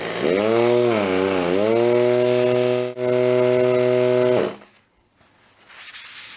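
Electric air horn, its small DC motor driving a rotary vane compressor, blowing a loud buzzing tone that is not quite right. Its pitch sags twice before holding steady, then cuts off about four and a half seconds in. The owner thinks it simply needs more power than the supply gives.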